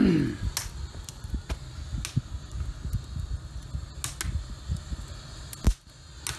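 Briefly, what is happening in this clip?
Split wood burning in a rocket stove's firebox, crackling with scattered sharp pops over a steady low rumble.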